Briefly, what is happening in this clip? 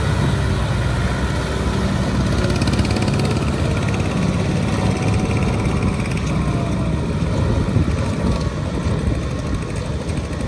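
Kubota M6040SU tractor's diesel engine running steadily under load as it drives a rotary tiller through wet paddy mud.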